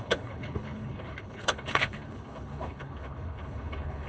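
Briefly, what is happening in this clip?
Vehicle cabin on the freeway.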